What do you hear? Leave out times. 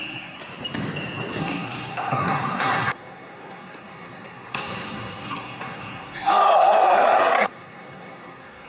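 Doubles badminton rally on a wooden indoor court: shoes squeaking and racquets striking the shuttlecock, with loud shouts.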